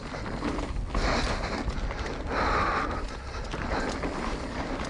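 Wind buffeting the camera microphone as a mountain bike descends a dry dirt trail at speed. Tyre hiss over loose dirt swells twice, and the bike rattles over bumps.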